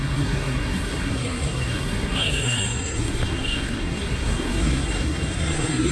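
Steady city street traffic noise: a low rumble of passing vehicles, with a brief high squeal about two seconds in.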